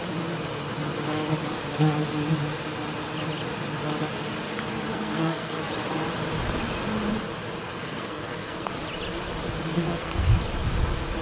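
A flying insect buzzing close to the microphone, its pitch wavering as it comes and goes. Near the end there is a low rumble, then a sharp knock.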